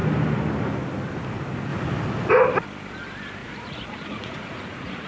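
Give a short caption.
Short, sharp animal calls, like barks.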